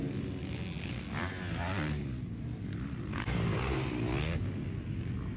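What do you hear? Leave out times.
Motocross dirt bike engines revving hard and backing off over and over as riders work the track, several bikes overlapping, their pitch rising and falling with each throttle pull.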